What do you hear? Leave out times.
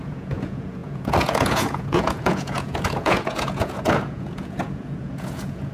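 Clear plastic blister packaging being handled.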